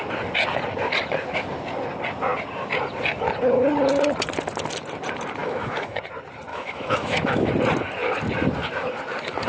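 A dog whining briefly twice, about three and a half seconds in and again near the end, with panting and rustling close by in between.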